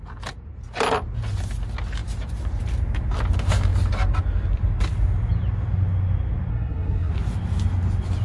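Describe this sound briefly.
Handling noise inside a Jeep Wrangler's cabin: a steady low rumble.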